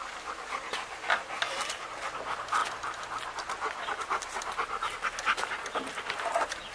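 Large black-and-white long-haired dog panting rapidly right beside the microphone.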